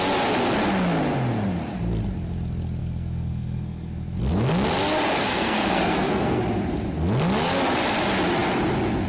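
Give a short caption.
Porsche 981 Boxster S flat-six with an Armytrix aftermarket exhaust being revved over and over.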